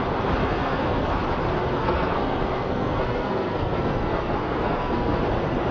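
Wind rushing over an action camera's microphone on a Honda Fireblade at road speed, with the bike's inline-four engine faint and steady underneath.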